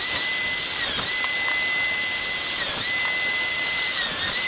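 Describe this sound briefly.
Craftsman benchtop drill press running with a steady high whine as holes are bored into a wooden board. The whine dips briefly in pitch again and again.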